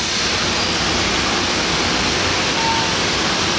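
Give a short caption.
Steady industrial background roar: an even rushing noise with a low hum underneath.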